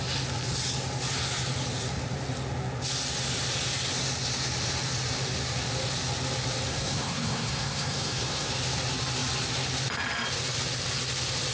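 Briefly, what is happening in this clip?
Ribeye steak sizzling in melted butter in a hot Lodge cast iron skillet, a steady frying hiss.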